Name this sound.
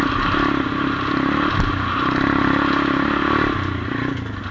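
pit bike engine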